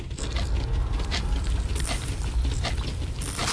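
Low, steady rumbling drone under scattered, irregular clicks and ticks, a tense sound-design bed.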